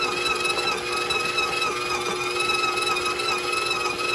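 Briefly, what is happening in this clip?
Stand mixer running fast with a dough hook, a steady loud whine, while a small batch of potsticker dough has not yet caught on the hook.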